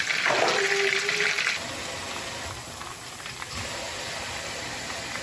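Panko-breaded fish frying in a pan of hot oil, a steady sizzle that drops to a fainter hiss about one and a half seconds in.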